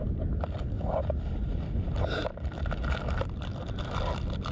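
Steady low rumble of wind buffeting the microphone of a camera in a waterproof case, with scattered clicks and rubbing from handling.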